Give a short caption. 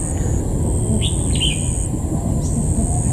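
Red-whiskered bulbul giving short, sharp chirping notes, mostly in pairs, several times, over a steady high-pitched whine in the background.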